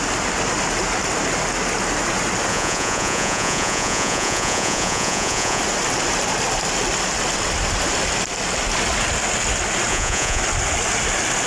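Stream water rushing and splashing over rocks in a small cascade, a steady rush.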